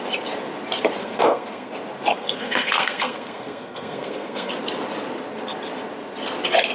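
A small cardboard box being opened by hand: the inner box scraping and rubbing as it slides out of its cardboard sleeve, with several sharp rustles and taps of card.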